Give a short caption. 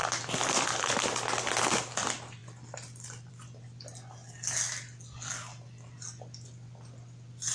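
Close-up crunching and chewing of Cheetos.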